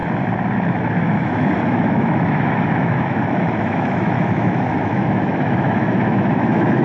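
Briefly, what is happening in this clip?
Mil Mi-17-type twin-turbine transport helicopter hovering low and descending to land, turbines and rotor running loud and steady with a low rhythmic rotor beat.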